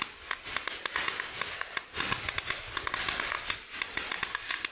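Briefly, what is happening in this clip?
Mountain bike rattling and clattering as it rolls fast over a rough paved track.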